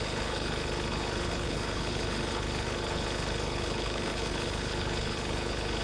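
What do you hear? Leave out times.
Lister Petter AD1 single-cylinder air-cooled diesel engine driving a 5 kVA generator, running steadily at its governed 3000 rpm with an even, unchanging note.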